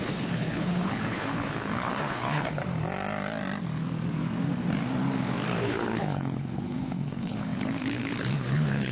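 Quad bike engine revving on a dirt track, its pitch rising and falling as the rider works the throttle.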